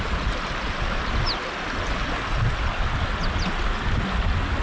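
Steady rushing outdoor noise with uneven low buffeting, and a few faint, short, high chirps: one about one and a half seconds in, two more about three and a half seconds in.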